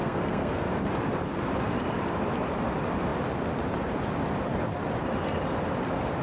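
City street noise: a steady rumble of passing cars and buses on a busy avenue, with a few faint clicks over it.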